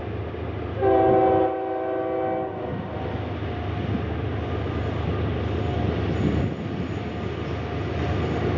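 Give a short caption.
Air horn of an approaching Norfolk Southern GE ES40DC locomotive blowing the grade-crossing signal in the distance: two long blasts, a short one.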